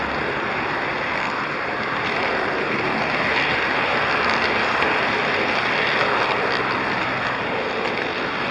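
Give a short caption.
HO scale model train running along its track, a steady rolling rumble and hiss heard close up from on board the train, with an occasional click.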